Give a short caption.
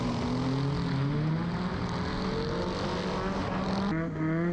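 Volvo drift car's engine revving up and down over and over as the throttle is worked through a drift, heard from a camera mounted on the car's body.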